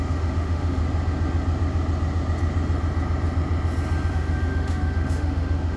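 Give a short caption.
Diesel-electric freight locomotive's engine running steadily at a standstill: a deep, even hum with a faint high whine over it.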